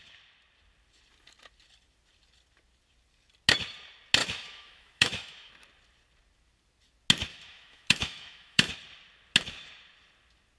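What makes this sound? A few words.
shotgun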